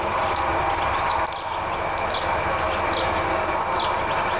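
Bonsai scissors snipping a shoot off a Chinese elm: a sharp snip about one and a half seconds in, over steady background noise with scattered faint ticks.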